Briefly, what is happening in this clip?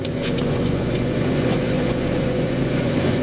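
Mercedes-AMG sports car's engine idling steadily while the car stands still, heard from the cabin.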